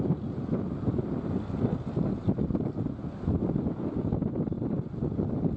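Wind buffeting the microphone over the wash of breaking surf, a rough, gusting rumble throughout.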